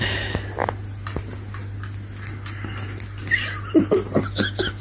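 Month-old kittens moving about on absorbent training pads: scattered light clicks and rustles, with a few short squeaky sounds about four seconds in.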